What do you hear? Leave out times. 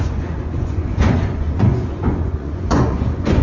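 About five short, sharp knocks and clicks scattered over a steady low hum of room noise.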